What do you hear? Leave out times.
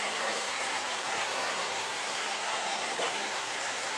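Steady, even hiss of outdoor background noise, with no distinct engine or track sounds.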